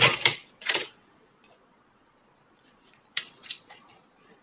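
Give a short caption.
Foil trading-card pack wrappers crinkling and tearing as packs are opened and the cards handled.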